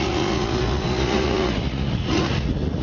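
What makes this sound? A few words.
motorcycle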